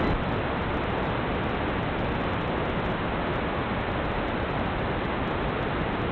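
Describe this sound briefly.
Steady, loud rushing noise on the audio of an analog FPV video link from a powered RC glider in flight.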